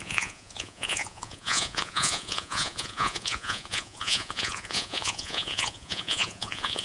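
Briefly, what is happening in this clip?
Close-up biting and chewing of mango slices.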